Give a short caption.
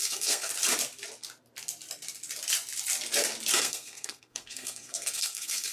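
Foil wrappers of Bowman baseball card packs crinkling and tearing open as they are ripped, with the cards inside being handled.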